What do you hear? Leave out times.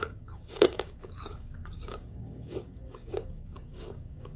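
Close-miked biting and chewing of a small, crispy, orange snack: many sharp crunches at irregular intervals, with softer chewing between them.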